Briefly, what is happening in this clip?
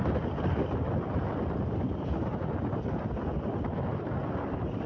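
Wind buffeting the microphone on a moving motorcycle.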